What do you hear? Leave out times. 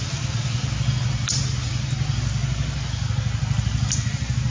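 Steady low mechanical hum, like an engine running.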